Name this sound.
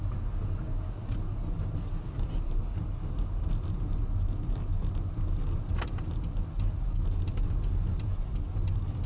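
car interior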